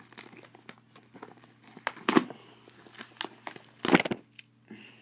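Clear plastic shrink wrap on a cardboard box being picked at and peeled by fingers: scattered crinkling and crackling, with louder rustles about two seconds in and again about four seconds in.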